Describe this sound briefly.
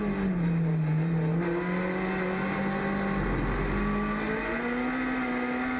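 Race car engine heard from inside its stripped, roll-caged cabin, running hard at high revs.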